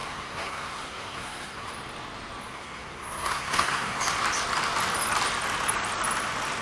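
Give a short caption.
Model train running round the layout's outer loop.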